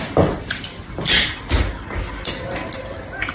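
Scattered sharp clicks and taps of chopsticks and dishes at a meal, the loudest about a second in.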